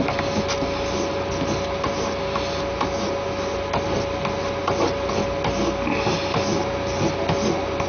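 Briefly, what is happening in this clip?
Knife blade being stropped on a leather strop charged with stainless polishing paste.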